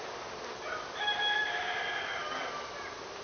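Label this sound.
rooster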